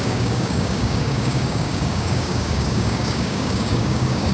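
Steady low rumble of a bicycle rolling along a concrete sidewalk, mixed with road traffic.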